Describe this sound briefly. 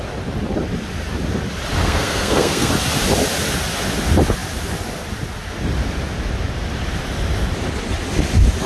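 Storm waves crashing over the promenade railing.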